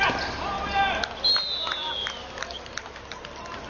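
Players shouting on a hard outdoor court as a goal goes in. A high whistle sounds about one and a half seconds in, falling slightly in pitch over nearly a second, with sharp thuds of the ball and feet on the court throughout.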